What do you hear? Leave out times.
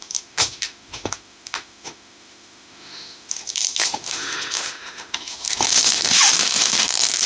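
A few sharp clicks as a knife cuts into the cellophane shrink-wrap of a DVD case.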